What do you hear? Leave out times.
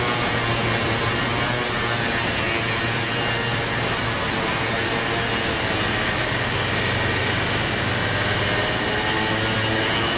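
Ryobi angle grinder fitted with a circular-saw blade running continuously as it cuts into the wooden stem of a boat, its motor pitch wavering slightly under the load.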